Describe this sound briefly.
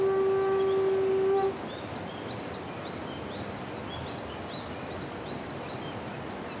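Outdoor ambience of many small birds chirping over a steady rushing background.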